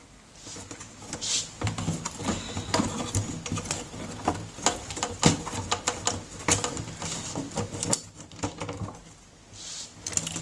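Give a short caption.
Irregular clicks, taps and knocks of a Tascam M-06ST mixing console's metal casing being gripped and turned over on a table.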